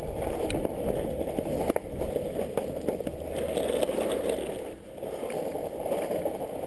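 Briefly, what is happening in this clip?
Loaded Dancer longboard rolling on concrete and asphalt.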